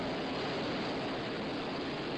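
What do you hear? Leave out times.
Loaded double-deck car-carrier wagons of a freight train rolling past close at speed: a loud, steady noise of wheels on the rails that holds level throughout.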